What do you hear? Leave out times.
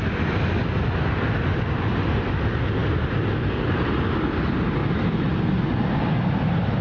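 KLM Embraer regional jet's twin turbofan engines at takeoff thrust as the airliner lifts off and climbs away: a steady, loud rumble.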